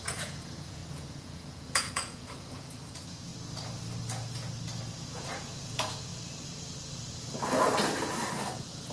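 Scattered metallic clicks and clinks of a wrench and the pole saw's metal parts being handled as the bar nuts are tightened and the extension pole is fitted, with a longer rattle about seven and a half seconds in.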